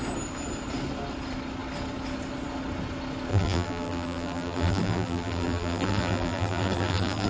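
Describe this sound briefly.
Mack LR garbage truck running and moving along the curb, with air brake hisses and knocks from the truck.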